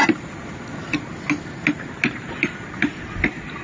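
Even, regular ticking, about three ticks a second.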